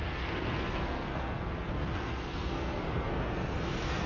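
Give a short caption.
Road traffic going by: vehicles passing one after another over a constant deep rumble.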